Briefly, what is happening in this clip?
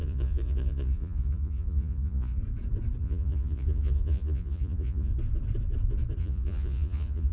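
Nursing mother dog panting steadily, with many small clicks from her newborn puppies suckling milk.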